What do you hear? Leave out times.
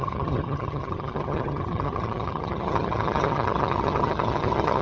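Scania P 450 truck's 13-litre straight-six diesel engine idling steadily, heard close to the engine bay.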